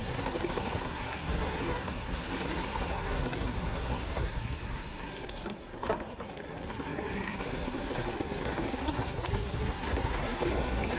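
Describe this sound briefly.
Mountain bike rolling fast down a loose gravel and stone track: steady crunch of the tyres on stones and rattle of the bike, mixed with wind rushing over the microphone.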